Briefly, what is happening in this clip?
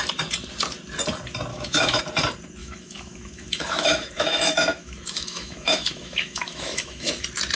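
Spoons and forks clinking against ceramic plates and a soup bowl as people eat blue crabs and soup. The clinks come in an irregular scatter of short, sharp clicks.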